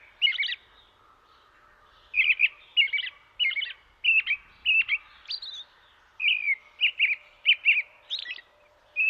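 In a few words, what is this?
elephant, robin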